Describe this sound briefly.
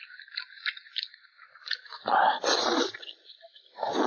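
Close-up eating sounds: chewing and crunching food with small wet mouth clicks.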